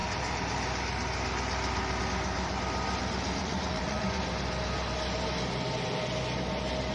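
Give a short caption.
TCDD DE 22000 diesel-electric locomotive's engine running as it pulls slowly past along the platform.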